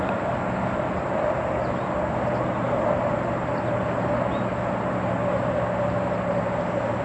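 Steady outdoor engine hum from a distant motor, with an even hiss of background noise underneath.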